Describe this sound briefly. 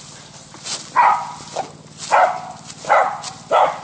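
Hunting dogs barking repeatedly, about nine short barks in quick succession.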